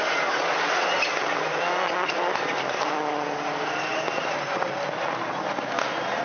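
Several turbocharged rallycross Supercars revving hard through a curve, their engine notes overlapping and rising and falling as they brake and accelerate, with a few sharp pops.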